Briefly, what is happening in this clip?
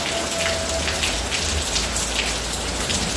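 Steady rain falling on hard surfaces, a dense, even patter of drops.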